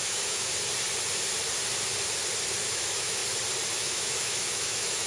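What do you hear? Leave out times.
Steady rushing of a waterfall and fast-flowing river water.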